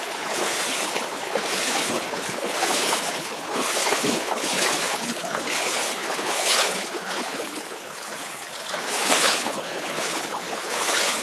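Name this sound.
river water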